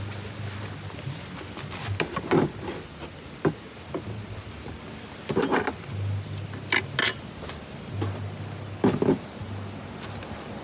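Dishes, a pot lid and utensils being handled on a camp table: several separate clinks and knocks scattered through, with quiet between them.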